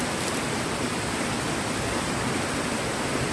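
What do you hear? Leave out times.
River water rushing steadily over rocky rapids.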